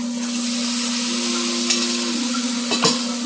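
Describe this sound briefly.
Food sizzling in pans on an electric stove.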